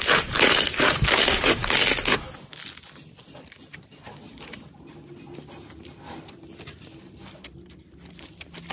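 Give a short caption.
Slime being handled for ASMR.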